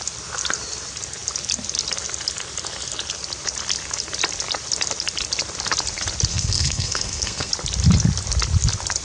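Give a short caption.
Flour-coated fish frying in hot oil in a wok over a wood fire: a steady sizzle full of small crackles and pops.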